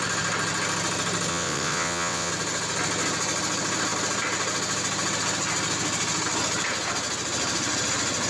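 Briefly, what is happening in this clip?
Single-cylinder Yanmar TF85R diesel engine running steadily under test, driving a 500-litre concrete mixer drum, with a rapid knocking clatter.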